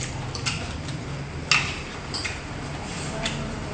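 Close-up eating sounds: irregular wet clicks of chewing and lip smacking from people eating with their hands, a few a second, one louder than the rest partway through, over a low steady hum.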